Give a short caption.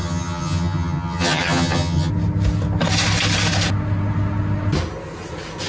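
Household handling sounds. While a protein drink is made there is a steady low hum with two bursts of rattling.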